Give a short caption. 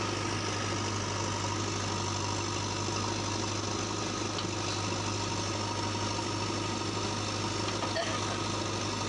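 JCB 3DX backhoe loader's diesel engine running steadily while it digs and loads soil, with a few faint knocks.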